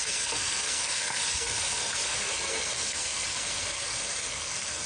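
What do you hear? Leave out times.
Beef and chopped onion frying in very hot oil in a pot, a dense sizzle that slowly dies down as the cold onion lowers the oil's temperature, with a few small clicks.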